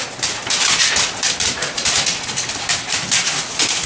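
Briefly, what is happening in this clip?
Samoyed mother and her six-week-old puppies at play: puppies whimpering and yipping, with many sharp claw clicks and scrabbling on a wooden floor.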